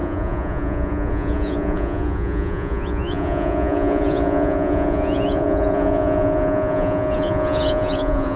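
Steady electric hum of a bow-mounted trolling motor, its pitch shifting slightly about three seconds in. Short rising bird chirps sound over it several times.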